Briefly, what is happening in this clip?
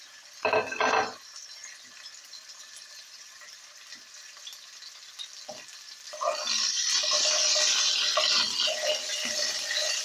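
Garlic, chili flakes and anchovies frying in oil in a non-stick wok, stirred with a wooden spatula.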